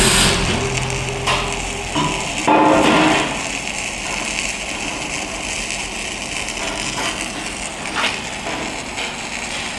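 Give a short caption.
Automatic straight seam welding machine at work, its welding carriage running along the beam with mechanical rattling.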